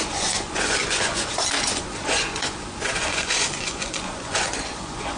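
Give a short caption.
Scissors snipping through cardstock, cutting small wedges from box flaps.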